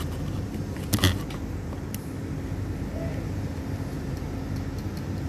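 Steady low mechanical hum like a running engine, with one sharp click about a second in.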